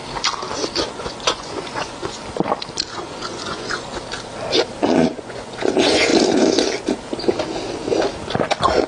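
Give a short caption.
Close-miked eating sounds of cold pot skewers soaked in spicy chili oil: biting and chewing with many quick, irregular wet mouth clicks.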